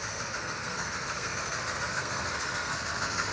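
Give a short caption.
Tractor-mounted combine harvester on a Mahindra 585 Yuvo Tech Plus diesel tractor running while cutting paddy: a steady engine drone under a dense mechanical rattle from the cutting and threshing works, growing steadily louder as the machine draws closer.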